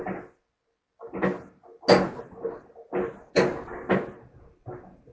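A person eating close to the microphone: a run of short chewing and mouth sounds, about two a second, after a brief pause near the start.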